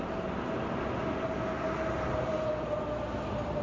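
Steady vehicle noise with a held whine that sinks slowly in pitch, like a heavy vehicle's engine running nearby.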